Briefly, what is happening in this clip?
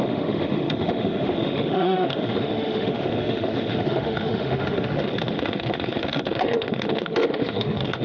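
Cyclocross bike ridden at race pace.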